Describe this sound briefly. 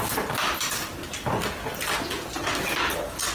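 People eating at a table: chewing and mouth noises.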